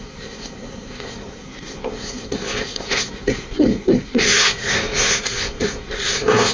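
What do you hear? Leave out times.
Paintbrush scratching and swishing in repeated short strokes as paint is brushed onto a wooden cabinet panel.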